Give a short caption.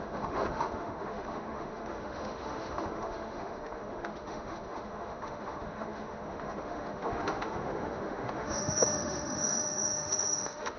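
Mongoose Dolomite fat-tyre e-bike rolling along a dirt trail: a steady rumble of tyres over ground and leaves, with many small rattles and clicks from the bike over bumps.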